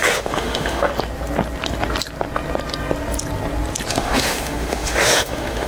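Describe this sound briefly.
Close-up biting and chewing of soft cream-filled bread buns.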